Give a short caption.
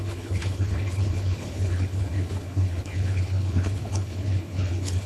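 Quail pecking feed from a plastic trough feeder.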